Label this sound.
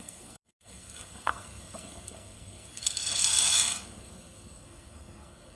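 pasta pouring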